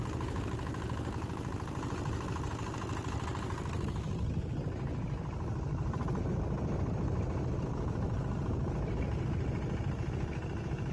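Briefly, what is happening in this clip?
Small single-cylinder diesel engine of a wooden boat running steadily under way, a loud, even drone.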